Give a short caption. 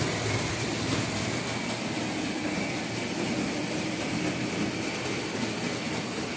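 Märklin H0 model of a BR 74 tank locomotive running steadily with a train of open freight wagons: the electric motor whirs steadily under a fine, rapid clicking of wheels on the track.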